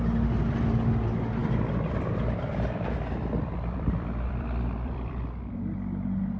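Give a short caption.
Heavy truck's diesel engine running steadily.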